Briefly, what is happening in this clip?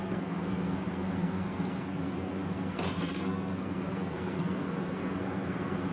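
A metal stirrer clinking and scraping in a glass measuring cup as glitter is mixed into hot liquid soft plastic (plastisol), over a steady low hum.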